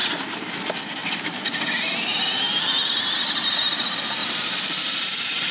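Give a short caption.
Radio-controlled monster truck's motor and drivetrain whining as it drives off.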